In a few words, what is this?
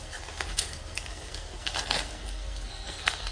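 chewing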